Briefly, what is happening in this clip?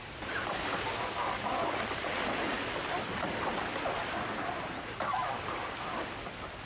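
River water sloshing and splashing around boats crossing a river.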